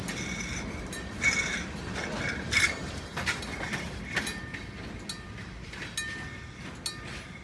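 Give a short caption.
Freight cars rolling past, wheels rumbling and clattering over the rail joints. The sound fades steadily as the train moves away.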